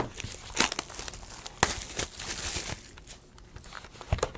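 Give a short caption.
Plastic shrink-wrap on a cardboard trading-card box being slit with a box cutter and torn and crinkled off: a string of sharp crackles and tearing rustles.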